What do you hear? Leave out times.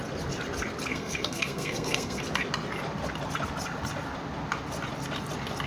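Metal spoon stirring a thick mix of white glue and shaving cream in a steel bowl.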